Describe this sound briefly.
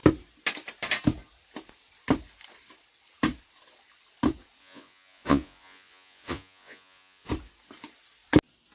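Long wooden pestle pounding steamed rice in a carved wooden mortar.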